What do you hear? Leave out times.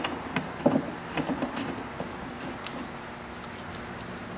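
Light metallic clinks and taps as a motorcycle backrest's metal bracket is set onto its rear mounting points and a bolt is started by hand.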